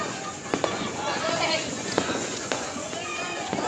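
Fireworks and firecrackers going off at a distance, about six sharp bangs at irregular intervals, over a continuous hubbub of voices.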